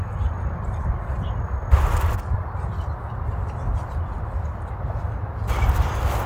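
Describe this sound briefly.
Footsteps of a person walking across a grass lawn, irregular steps over a steady low rumble on the microphone.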